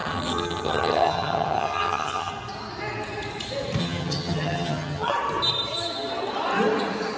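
Live basketball game in a large gym hall: the ball bouncing on the court floor while players and spectators shout, all echoing in the hall. A sharp knock comes about four and a half seconds in.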